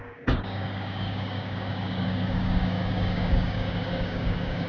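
Oven door shutting with a sharp clunk about half a second in, then the oven running with a steady low hum.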